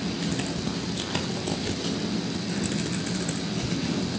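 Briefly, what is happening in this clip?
Light clicks of typing on a laptop keyboard, coming in irregular clusters, over a steady low hum.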